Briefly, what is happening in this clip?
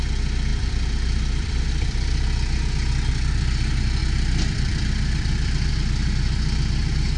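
Branson 5520c compact tractor's diesel engine idling steadily.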